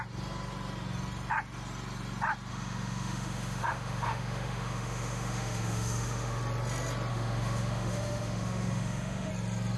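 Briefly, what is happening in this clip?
Wright Stander X stand-on mower's Kawasaki V-twin engine running steadily as the mower drives across the lawn.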